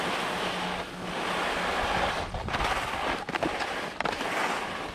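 Wind rushing over a GoPro action camera's microphone while skiing downhill, mixed with skis hissing over snow, and a few sharp knocks about halfway through.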